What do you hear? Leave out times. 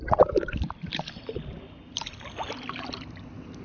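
Swimming-pool water sloshing and gurgling, picked up by a GoPro Hero 6 as it moves underwater and back up to the surface, muffled while submerged, with several louder splashes at irregular moments.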